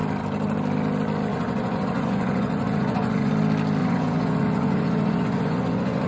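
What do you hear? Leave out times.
Johnson 15 hp two-stroke tiller outboard running with its propeller in a test tank of water.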